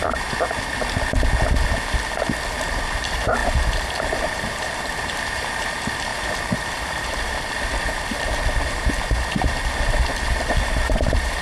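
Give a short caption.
Underwater sound of a freedive: a steady hiss with scattered short clicks and knocks.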